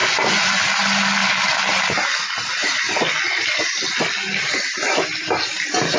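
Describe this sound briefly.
Diced raw potatoes frying in hot oil in a steel pan: a steady sizzle that slowly fades, with a utensil clicking and scraping against the pan as they are stirred.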